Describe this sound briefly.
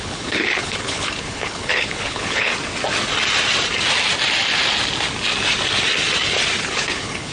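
Tortilla chips with creamy spinach dip being crunched and chewed.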